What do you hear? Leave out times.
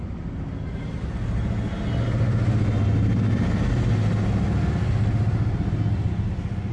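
A motor vehicle passing by.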